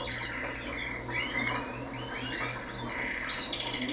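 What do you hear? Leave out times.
Many caged canaries singing and chirping at once, a dense, unbroken mix of overlapping trills and short chirps.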